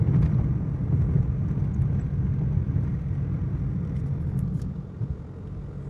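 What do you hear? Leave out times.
Car driving on an open road, its engine and tyre rumble heard from inside the cabin.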